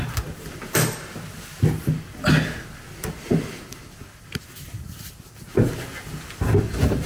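Someone climbing a vertical ladder: irregular knocks and thumps of feet and hands on the rungs, with a quieter pause a little past the middle before the steps pick up again.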